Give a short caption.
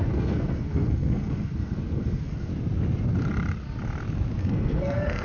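Dual-sport dirt bike engine running at low speed, heavily buffeted by wind on the microphone.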